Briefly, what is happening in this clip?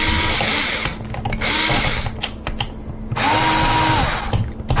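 Worx 4V cordless screwdriver driving the battery-cover screws of a Roomba. It runs in about ten short bursts, each a steady whine that rises as the motor spins up and drops as it stops.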